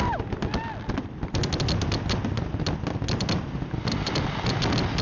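Fireworks finale barrage: aerial shells and crackling effects bursting in rapid succession, many sharp reports a second over a continuous rumble, with a brief whistling tone at the very start.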